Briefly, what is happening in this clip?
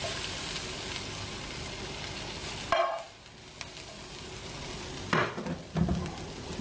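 Peppers and red onions sizzling in a frying pan, with a spoon scraping and knocking against the pan as they are scooped out.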